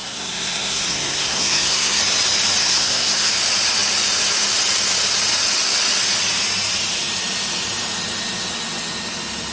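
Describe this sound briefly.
CNC plasma cutting torch hissing loudly as it cuts through thin steel sheet.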